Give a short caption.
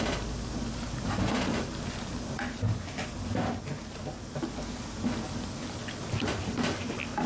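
Green plastic spatula stirring and tossing boiled macaroni and minced meat in a large aluminium pan.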